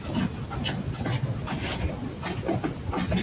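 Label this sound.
pencil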